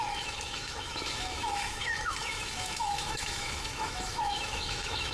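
A bird calling over and over: short, slightly falling notes about once a second, over a steady background hiss.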